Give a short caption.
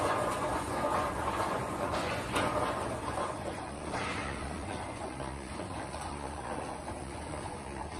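Biscuit packing machine running: ring biscuits clatter as they tumble onto and slide around a spinning stainless-steel feed turntable, over a steady machine hum, with a few sharper clicks.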